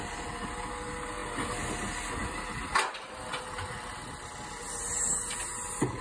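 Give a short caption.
Iveco Stralis garbage truck's diesel engine running while its automated side-loader arm tips a wheelie bin and lowers it back to the kerb. A hydraulic whine rises and falls in pitch.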